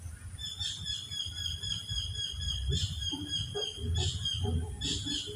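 Birds calling: a high, rapidly pulsing chirp that starts about half a second in and keeps repeating, with sharper call notes roughly once a second, over a low steady rumble.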